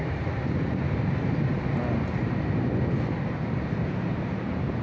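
Steady wind noise on the microphone over the low, even hum of a large ship underway, heard from its open deck.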